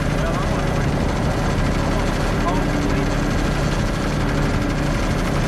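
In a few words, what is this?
truck engine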